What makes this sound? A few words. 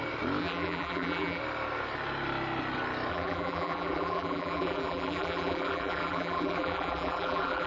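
vehicle engine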